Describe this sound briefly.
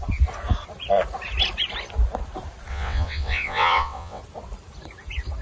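Domestic goose and its goslings calling in scattered bursts of short high calls.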